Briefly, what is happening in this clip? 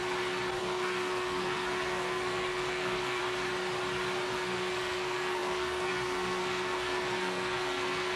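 Glass bead sandblast cabinet running, a steady hiss of the blast nozzle over a constant hum, as it blasts loose, flaking material off a tractor three-point-hitch top link tube.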